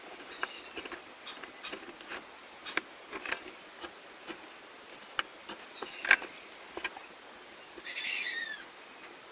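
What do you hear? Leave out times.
Utility knife cutting and scoring white board, with scraps being worked loose: faint, scattered sharp clicks and ticks, and a few short high squeaky chirps.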